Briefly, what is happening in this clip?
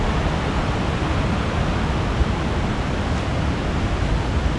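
Waterfall's rushing water: a steady, even noise with no breaks.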